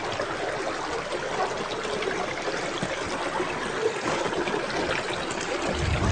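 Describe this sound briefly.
Water running steadily along a small stone-and-concrete channel in a mountain village lane, a continuous trickling stream.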